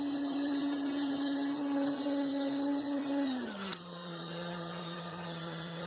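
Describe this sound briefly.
Electric motor and propeller of an RC Cessna model airplane, 1.1 m wingspan, running at steady throttle while held on the ground, a high whine.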